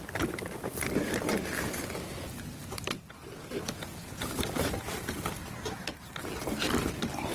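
A folding fishing chair's metal legs and frame clanking and clicking against a stainless-steel fishing platform as the chair is set on it and its front legs are seated in a chair holder. It is a scattered series of sharp knocks, the sharpest about three and six seconds in.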